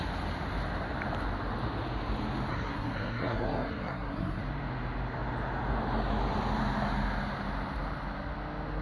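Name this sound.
train horn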